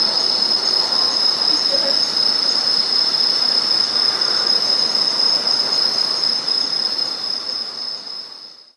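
Crickets chirping in a steady high trill, fading out near the end.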